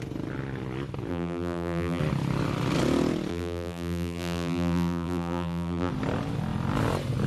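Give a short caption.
Enduro dirt bike engines revving up and down, their pitch rising and falling repeatedly, with clattering of wheels over stones.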